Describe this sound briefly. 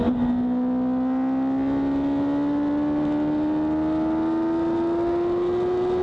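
Sport motorcycle engine at racing pace, with wind rush.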